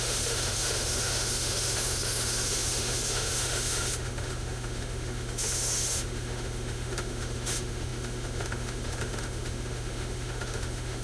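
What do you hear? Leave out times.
Sanding drum spinning in a power drill's chuck, its motor humming steadily, while a hand-held wooden crankbait body is pressed against it in repeated short strokes of sanding hiss.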